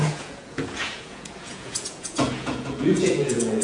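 A quiet room with a few faint clicks, then a soft, low murmuring voice from a little past halfway until just before the end.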